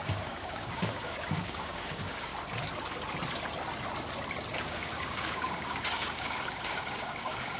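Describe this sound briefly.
Water running and splashing steadily in a small pool.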